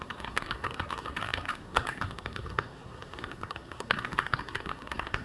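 Typing on a Keychron Q6 HE, a heavy aluminium keyboard with magnetic Hall effect switches: quick runs of key clacks, with a short pause a little past the middle.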